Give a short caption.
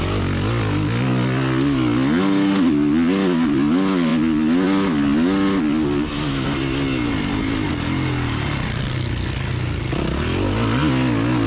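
Two-stroke motocross bike engine heard from a helmet camera, revving up and falling back over and over as the rider accelerates, shifts and backs off the throttle.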